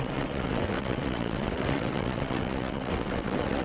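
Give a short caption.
Motorcycle cruising at a steady highway speed, heard from a helmet-mounted camera: a constant rush of wind over the microphone with the engine's even drone underneath.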